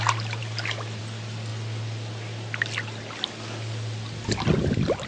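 Lake water splashing and sloshing as a large common carp is released by hand and swims off. There are a few separate splashes, the biggest near the end, over a steady low hum.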